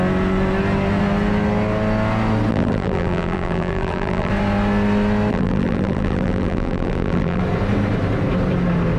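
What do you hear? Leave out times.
MG B Roadster race car's 1.8-litre B-series four-cylinder engine heard from on board at racing speed. The engine note climbs steadily under acceleration, with several sudden drops in pitch at gear changes and slower falls as it comes off the throttle.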